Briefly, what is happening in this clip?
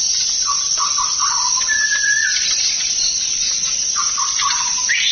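White-rumped shamas singing: a string of short clear whistled phrases.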